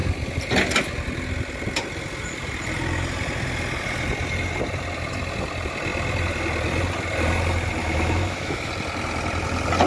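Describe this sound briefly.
JCB 3DX backhoe loader's four-cylinder diesel engine running steadily, with a few sharp knocks over it.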